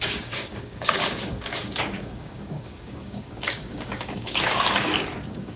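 Compressed coconut coir brick soaking up water in a plastic bin: faint small crackles and water sounds as the brick takes in the water and swells, with a brief louder stretch of soft rushing noise about four and a half seconds in.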